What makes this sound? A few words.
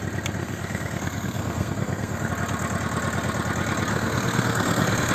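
tractor engine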